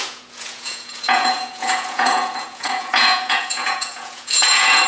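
Small steel cable-hanger brackets clinking and rattling together as they are handled and sorted, in a string of short bursts with the longest and loudest near the end.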